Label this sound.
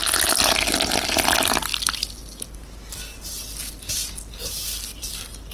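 dough mixing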